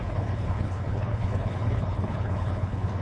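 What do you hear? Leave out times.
Semi truck's diesel engine running steadily while driving, a constant low drone heard inside the cab.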